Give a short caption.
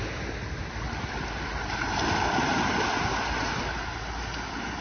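Small surf waves breaking and washing up onto a sandy beach.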